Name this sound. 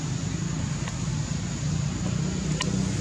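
ambient noise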